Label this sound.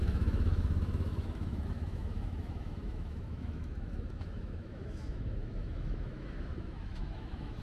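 vehicle engine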